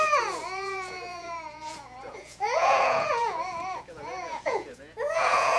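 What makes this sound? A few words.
baby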